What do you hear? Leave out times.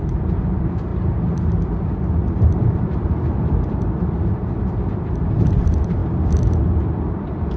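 Steady low road and tyre rumble of a car driving at moderate speed, heard inside the cabin.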